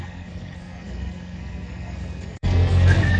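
Ford 8600 farm tractor's diesel engine running steadily at idle while hooked to the pulling sled. Just before the end there is a sudden cut to a louder, deeper engine rumble.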